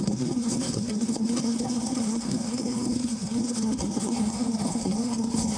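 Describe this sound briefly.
A cargo bike rolling along the road: a steady hum.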